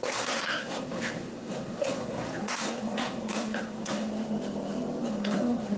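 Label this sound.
spoon and pan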